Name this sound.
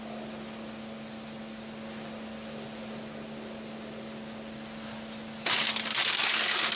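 plastic wrapper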